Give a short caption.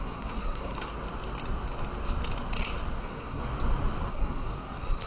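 Scissors snipping through a paper plate.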